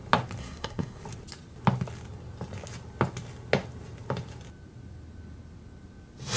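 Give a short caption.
Light footsteps across a room floor, a string of soft irregular taps.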